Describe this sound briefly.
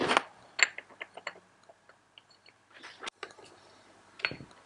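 Metal parts and hand tools clinking, knocking and scraping on a stainless steel workbench as an IAME X30 kart engine is reassembled by hand: a quick, irregular run of sharp clicks and clatters.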